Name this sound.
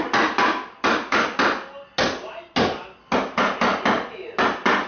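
hammer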